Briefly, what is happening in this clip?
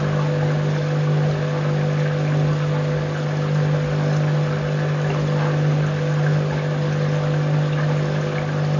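Candy front-loading washing machine running mid-cycle, its drum turning laundry in sudsy water, with a steady hum and water swishing.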